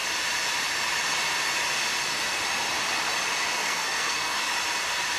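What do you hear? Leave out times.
Loaded coal hopper cars rolling past with loud wheel flange squeal: several steady high-pitched squealing tones ring continuously over the rolling wheel noise.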